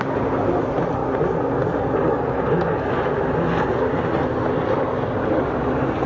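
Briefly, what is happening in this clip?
Engines of several racing jet skis running at speed, a loud, steady drone.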